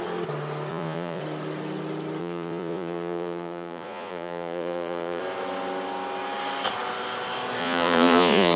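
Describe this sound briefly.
Race car engines on a wet track. A sports-prototype accelerates away, its pitch stepping up with several upshifts.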